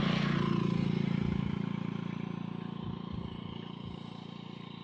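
Motorcycle engine running steadily at idle: loudest about a second in, then settling to a lower, even running. A short, loud burst of noise comes near the end.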